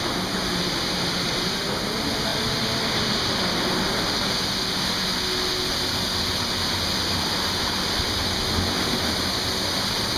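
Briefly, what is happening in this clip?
Automatic car wash spraying water and foam onto a car: a steady, loud hiss of spray jets, with a low hum of wash machinery underneath.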